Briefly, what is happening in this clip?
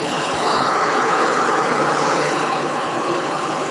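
SwitchBot K10+ Pro mini robot vacuum running.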